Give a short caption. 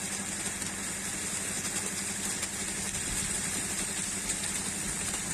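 Air compressor of a compressor-driven borewell running with a steady hum, while water gushes from the black discharge pipe with a steady hiss.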